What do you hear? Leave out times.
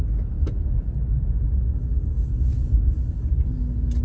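Steady low rumble of a car driving, heard from inside the cabin: engine and road noise.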